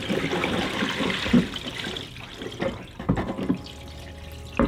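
A kerosene and methylated spirits cleaning mix pouring out of a used intercooler into a plastic tub. A steady splashing stream for about two seconds thins to trickles and drips, with a single knock near the end.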